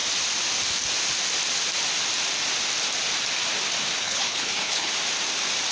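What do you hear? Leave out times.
Heavy rain pouring down, a steady, even hiss with no breaks.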